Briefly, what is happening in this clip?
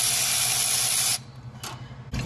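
Engine coolant rushing out of a freshly loosened turbocharger coolant pipe.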